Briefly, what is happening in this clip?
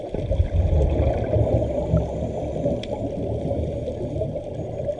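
Underwater sound through a GoPro housing: a steady muffled water hiss.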